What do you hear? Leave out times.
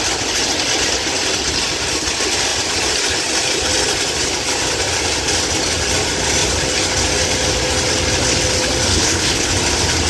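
Plasser & Theurer KSP 2001 ballast regulator's diesel engine running steadily with a continuous rushing hiss as the machine works along the track clearing ballast stones off the rails.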